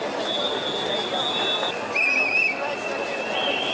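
Whistles blown in a crowd: one long, steady high whistle, then a lower held whistle that warbles briefly about two seconds in, over continuous crowd chatter.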